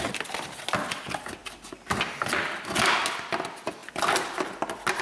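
Plastic under-engine splash guard being handled and worked into place under a car: a run of irregular knocks, clicks and scraping of plastic against the body.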